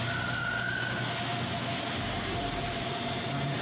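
Steady shop background noise: a constant hum with a faint held tone under it, and a short higher tone lasting about a second near the start.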